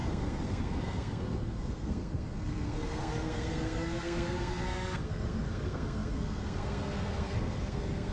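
Rotax Max 125cc single-cylinder two-stroke kart engine running at race speed, heard from on board, its pitch climbing slowly for about five seconds before changing abruptly.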